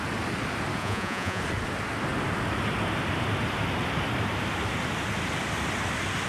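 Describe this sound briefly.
Mountain stream rushing over boulders in small white-water cascades.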